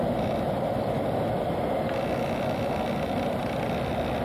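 The twin turbofan engines of a J-Air Embraer regional jet running at low thrust as it taxis onto the runway: a steady jet rumble with a faint high whine above it.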